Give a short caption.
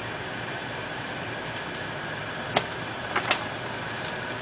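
Trading cards being handled and flipped through in the hands: a few short card snaps and rustles over a steady background hum.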